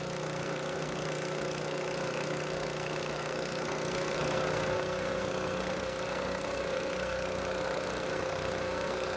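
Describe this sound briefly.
An engine running steadily at constant speed, giving a continuous hum with several fixed tones over a rushing noise.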